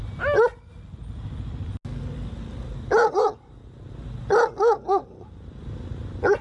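Young German Shepherd barking: seven short barks in groups, one, then two, then three, then one.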